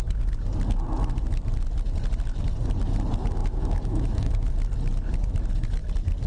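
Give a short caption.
Cabin sound of a BMW 325ti Compact's 2.5-litre straight-six working as the car slides on ice and snow: a loud, steady low rumble of engine and tyres, with a few brief swells along the way.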